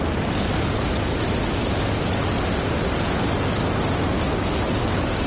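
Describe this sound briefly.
Motorcycle engine running at a steady pace while riding, mixed with wind rushing over the microphone.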